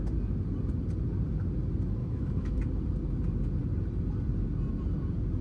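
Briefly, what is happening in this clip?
Airbus A320-200 cabin noise heard from a window seat over the wing during the descent: a steady, loud low rumble of engines and airflow.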